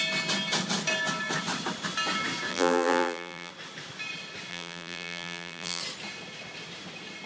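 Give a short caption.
Steam locomotive hauling passenger coaches past at speed.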